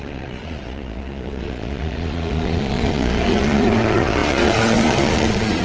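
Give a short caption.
A motor vehicle going by.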